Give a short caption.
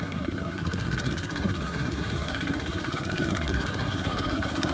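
Single-cylinder diesel engine of a Kubota-type two-wheel walking tractor chugging under load as it hauls a loaded rice trailer through mud, growing louder as it comes closer.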